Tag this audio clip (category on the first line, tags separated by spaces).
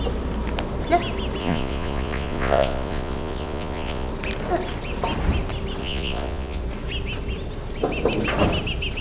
Soundscapes > Urban
21410 ambience Cote-dor country-side field-recording France FR-AV2 Gergueil Hypercardioid mke-600 mke600 NT5 Omni Rode rural shotgun-mic Tascam